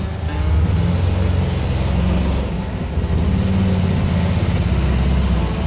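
1966 MGB's four-cylinder engine running as the car moves off.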